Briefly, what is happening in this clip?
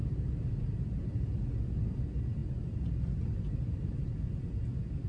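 Steady low rumble of engine and airflow noise inside the cabin of an Airbus A380-800 climbing after takeoff.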